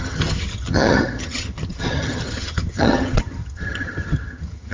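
A hiker breathing hard while climbing through deep snow in snowshoes, with noisy snow steps about every second. One sharp click comes a little past three seconds in.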